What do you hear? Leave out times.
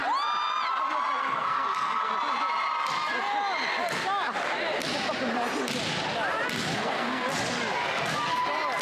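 A troupe doing a Polynesian group war dance: many sharp hand-slaps and stomps in unison, with shouted calls, over a cheering, shouting crowd.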